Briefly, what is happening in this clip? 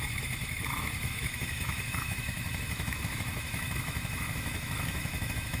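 ATV engines idling steadily.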